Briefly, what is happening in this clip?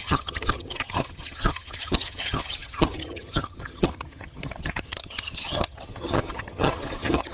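Thin layered ice crunching as it is bitten and chewed, with crackling as flakes are snapped off the block by fingers. Dense, continuous crackle throughout.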